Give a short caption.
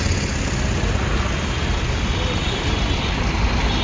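Large diesel bus engines running close by, a steady low rumble.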